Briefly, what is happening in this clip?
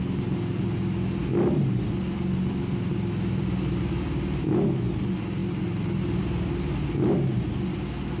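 Harley-Davidson V-Rod Night Rod Special's liquid-cooled Revolution V-twin running on a chassis dyno through TAB slip-on mufflers after a stage 1 tune.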